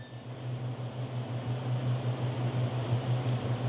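A glass beer bottle clinks once at the start, a short bright ring, over a steady low hum. A few faint small clicks follow near the end as the bottle's wire cage is worked loose.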